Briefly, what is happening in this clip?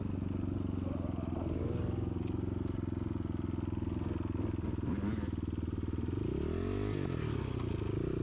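Dirt bike engine revving hard, its pitch rising and falling over and over as it is ridden.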